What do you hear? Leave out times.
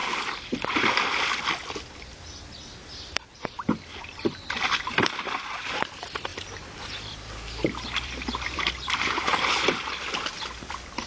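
A Beauceron dog splashing in a small plastic paddling pool, pawing and stamping at the water.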